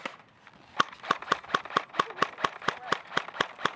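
Airsoft rifles firing: a fast automatic burst that ends about half a second in, then, about a second in, a long even string of sharp shots at about four or five a second.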